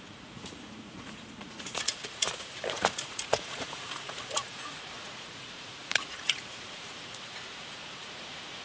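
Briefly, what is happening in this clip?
Footsteps through dry leaf litter and twigs: irregular crunches and small snaps as a person walks across the woodland floor.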